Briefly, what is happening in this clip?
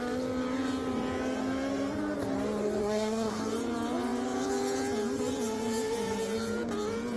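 Racing buggy engines running hard on a rallycross circuit, more than one at once, their pitch rising and falling as they accelerate and lift off through the corners.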